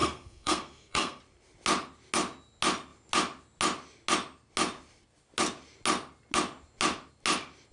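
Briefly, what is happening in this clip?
Hand hammer striking a red-hot steel bar on a steel anvil over the horn, drawing it out to a taper.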